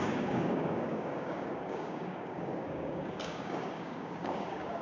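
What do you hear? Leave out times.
Game sounds during play: a steady din with several sharp knocks and thuds at irregular moments.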